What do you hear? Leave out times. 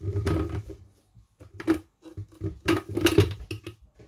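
Hard plastic parts of an ice cream maker knocking, clicking and rubbing against each other as they are handled, the lid ring lifted and turned over the tub, in three clusters of knocks.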